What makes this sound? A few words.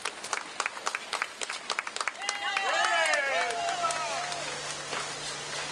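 clapping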